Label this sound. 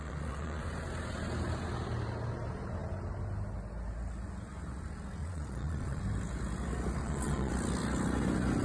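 tractor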